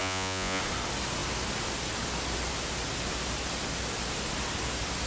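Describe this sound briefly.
Steady hiss of background recording noise.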